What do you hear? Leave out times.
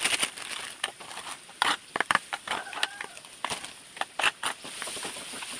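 Thin plastic bags being handled, crinkling in short rustles, with sharp clicks and clinks scattered through.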